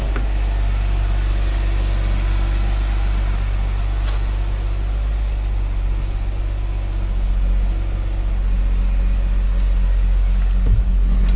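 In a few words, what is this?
car engine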